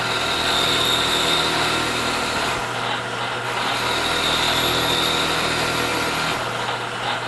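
Vertical milling machine plunge milling a pocket in cast jig plate, the end mill cutting straight down in repeated plunges with the spindle running steadily. The cutting noise eases off briefly about two and a half seconds in and again about six and a half seconds in.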